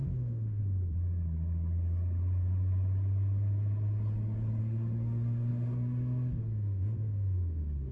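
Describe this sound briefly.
Six-cylinder alcohol engine of a Chevrolet A20 pickup, heard from inside the cab, pulling away through the gears of its new five-speed gearbox.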